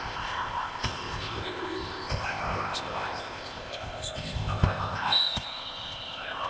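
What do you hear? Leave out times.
Indoor volleyball play echoing in a large gym: ball hits and players' shouts and calls.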